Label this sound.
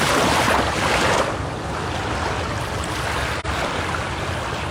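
waves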